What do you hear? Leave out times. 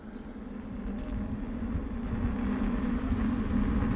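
Riding noise from an Inmotion V12 electric unicycle on a paved path.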